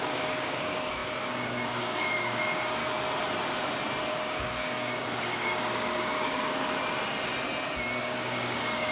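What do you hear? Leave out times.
Shark Navigator upright vacuum cleaner running on carpet: a steady motor rush with a high whine, swelling and easing slightly as it is pushed back and forth.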